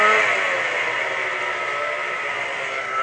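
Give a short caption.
Snowmobile engine running under way.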